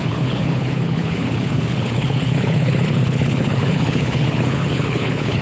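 Steady street traffic noise: a continuous engine rumble from passing motor vehicles.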